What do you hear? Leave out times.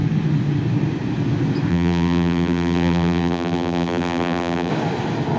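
A pack of dirt modified race cars racing around a dirt oval, their engines loud and rising and falling in pitch as cars pass.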